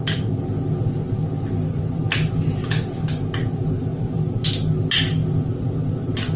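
A metal teaspoon clinking lightly and irregularly, about eight times, against a small glass bowl while yeast is stirred into warm milk, over a steady low background hum.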